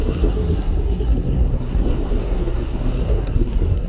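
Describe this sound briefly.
Wind buffeting the camera microphone: a loud, steady low rumble with no distinct events.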